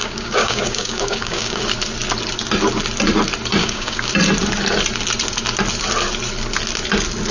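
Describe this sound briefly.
Eggs frying in a nonstick pan.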